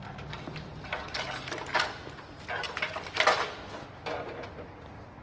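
Rattling and rustling of an engine wiring loom and its plastic connectors being worked off the engine, in several short irregular bursts.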